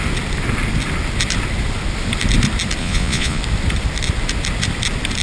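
A dog sled running along a packed snow trail behind a dog team: a steady low rumble with scattered light clicks and patter.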